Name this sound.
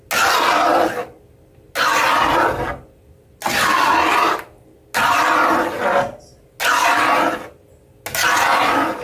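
spoon scraping pan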